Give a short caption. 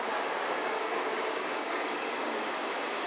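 A single-car train running along the station platform past close by.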